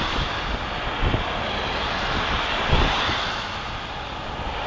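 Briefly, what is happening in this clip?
Motor traffic passing on a multi-lane road, with wind rushing over the microphone.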